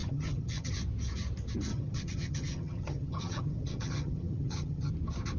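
Felt-tip marker writing on flip-chart paper: a run of short, quick strokes as words are written out.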